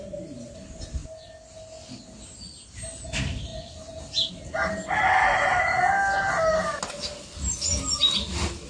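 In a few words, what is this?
rooster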